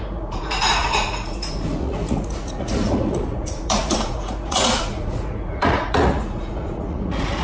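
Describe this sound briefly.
Kitchenware being handled: a string of sharp clatters and knocks, a few at a time.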